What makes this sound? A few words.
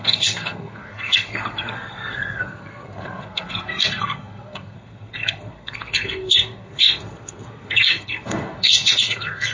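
budgie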